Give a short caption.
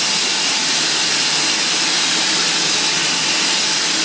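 Compressed-air spray gun hissing steadily as it sprays water-based silver basecoat onto an alloy wheel.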